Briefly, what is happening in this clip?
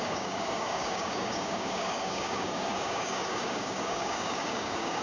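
JR East Joban Line electric trains passing close on the tracks below: loud, steady rolling noise of steel wheels on rail.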